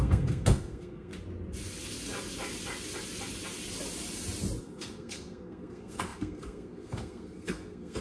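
Pot and utensil knocks, then water running in a steady hiss for about three seconds that stops abruptly, followed by light clicks, while water for the rice is measured out.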